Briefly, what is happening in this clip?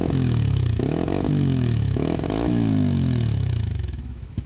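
Suzuki GSX-R150's single-cylinder engine revved through a CLD Racing C3 Oval aftermarket exhaust fitted with its DB killer baffle.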